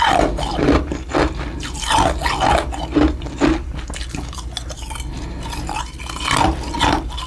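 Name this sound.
ice chewing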